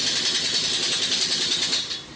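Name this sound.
hydraulic press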